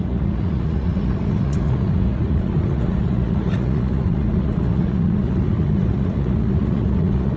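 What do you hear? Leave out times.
Steady low rumble of a vehicle driving across the ash plain, its engine and road noise running evenly throughout.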